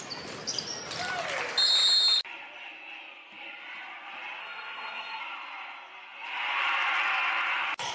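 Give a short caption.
Live sound of a high school basketball game in a gym: a ball bouncing on the hardwood court amid spectators' voices, echoing in the large hall. The sound changes abruptly several times where separate game clips are cut together.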